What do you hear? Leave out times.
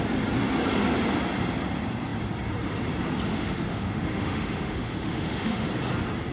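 An intermodal freight train rolling past at speed: a steady rumble of steel wheels on the rails, with clicking over rail joints.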